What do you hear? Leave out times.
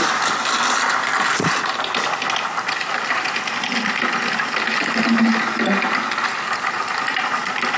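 Squirrels tapping and cracking walnut shells.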